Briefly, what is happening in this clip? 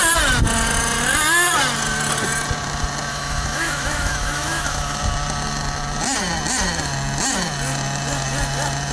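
Small nitro engine of a Thunder Tiger RTA4 S28 short-course RC truck revving up and down in quick surges as the truck drives the dirt track.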